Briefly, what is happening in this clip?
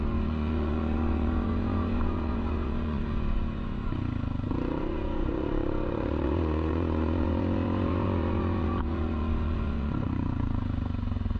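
Yamaha ATV engine running as the quad rides a dirt trail, its note falling and rising several times as the throttle is eased off and opened again.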